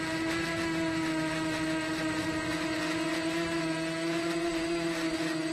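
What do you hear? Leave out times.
Mini FPV quadcopter's brushless motors and propellers whining steadily as it comes down to land.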